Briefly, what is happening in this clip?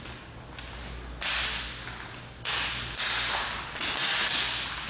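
A Ryobi pressure washer hose being uncoiled by hand, its loops slapping and swishing as they are flung out: about seven sharp strikes, each fading quickly, the later ones coming closer together.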